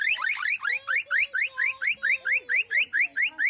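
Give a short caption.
A lyrebird mimicking a car alarm.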